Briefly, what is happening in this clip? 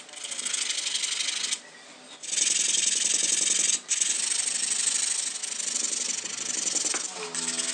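Hand-sanding a wooden toy car body with a sanding block: quick back-and-forth scratchy rubbing strokes over the wood.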